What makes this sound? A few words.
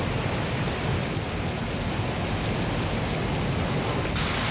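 rain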